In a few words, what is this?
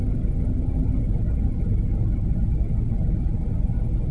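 traffic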